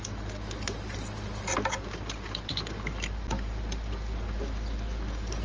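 Small irregular clicks and rattles of plastic wire connectors and a starter relay being handled and pushed onto a refrigerator compressor's terminals, with a cluster of clicks about one and a half seconds in. A low steady hum runs underneath.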